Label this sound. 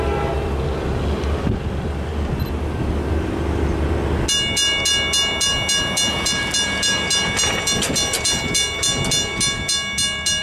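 crossing bell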